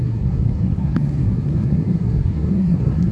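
Cabin noise of an Airbus A320-232 taxiing, its IAE V2500 engines at idle: a steady low rumble heard through the fuselage, with a single faint knock a little over half a second in.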